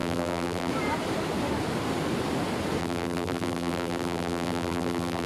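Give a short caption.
Waterfall.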